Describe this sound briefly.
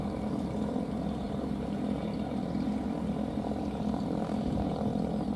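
FK9 ultralight aircraft's propeller engine running at taxi power.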